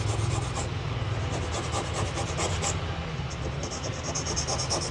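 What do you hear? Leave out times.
Coarse 150-grit sandpaper on a hand-held sanding stick rubbed back and forth over the edge of an acrylic amulet frame, scratchy strokes coming in short runs. A steady low hum underneath.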